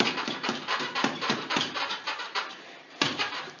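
A rapid series of punches landing on a hanging heavy punching bag, about three to four blows a second. A quieter spell follows, then louder blows near the end, with a short laugh at the very end.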